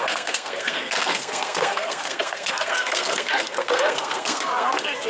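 Rattan weapons knocking against wooden shields and armour in a crowded melee: many sharp, irregular cracks and knocks, several close together, over a background of voices.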